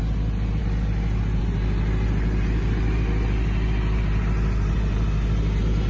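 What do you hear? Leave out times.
Kawasaki Z1000's inline-four engine, fitted with an aftermarket exhaust and remapped ECU, idling steadily.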